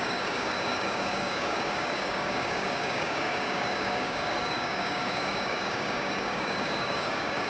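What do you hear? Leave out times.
Steady machine noise of a running PE plastic pipe extrusion line, with a thin high whine held at one pitch over it.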